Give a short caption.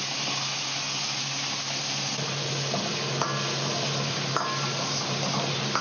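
Garlic and pieces of meat stir-frying in a steel wok: a steady sizzle as a metal ladle stirs and scrapes.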